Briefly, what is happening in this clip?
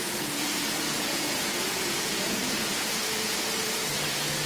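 A steady, even hiss, with faint low tones that shift in pitch now and then underneath.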